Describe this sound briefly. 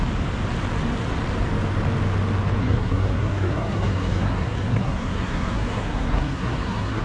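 Street traffic on a wet road in steady rain.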